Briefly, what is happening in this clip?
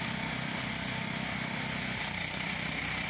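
Motorised rice thresher running steadily, its engine humming at a constant speed with the threshing drum turning.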